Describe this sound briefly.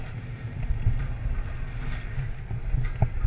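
Skis running down packed snow with short edge scrapes, under a steady rumble of wind on the action camera's microphone.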